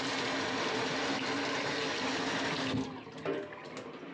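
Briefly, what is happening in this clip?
Kitchen tap running steadily into a stainless-steel sink while rubber-gloved hands are rinsed under the stream.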